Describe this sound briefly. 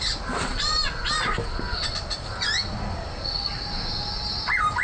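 Imitation bird calls made by a man: bouts of quick runs of short chirping notes and higher calls, repeated with short pauses between them.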